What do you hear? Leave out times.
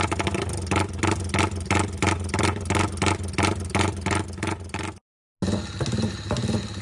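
Yamaha 150 cc underbone motorcycle with an aftermarket exhaust being revved hard on its stand.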